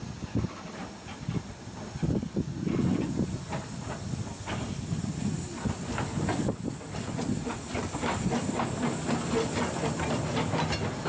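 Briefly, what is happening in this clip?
Narrow-gauge steam locomotive moving on the station tracks.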